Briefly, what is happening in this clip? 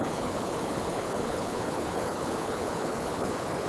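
Mountain river rapids rushing over boulders.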